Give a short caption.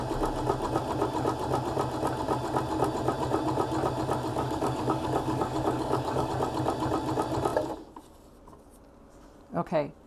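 Electric sewing machine running steadily at speed, stitching a dense appliqué stitch at a stitch length close to zero.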